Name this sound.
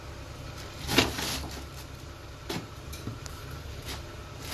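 cat litter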